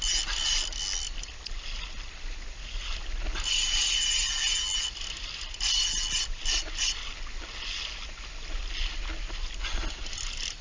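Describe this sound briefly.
Water rushing and splashing along a plastic sit-on-top kayak's hull, with spray hissing off the bow in repeated surges, as a hooked marlin tows the kayak; wind rumbles steadily on the microphone.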